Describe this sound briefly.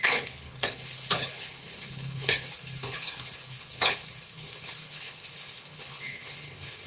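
Metal spoon stirring sliced bamboo shoots in a wok, scraping and clinking against the pan at irregular intervals over a steady sizzle of sautéing.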